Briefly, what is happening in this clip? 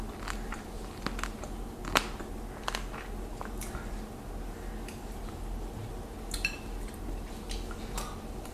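Close-up chewing and mouth sounds of a person eating rice and curry by hand, with scattered wet smacks and occasional crunches, over a steady low hum.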